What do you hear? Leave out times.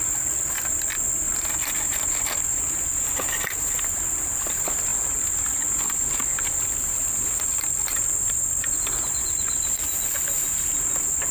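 Steady high-pitched chorus of insects, crickets by its sound, with scattered sharp clicks and knocks.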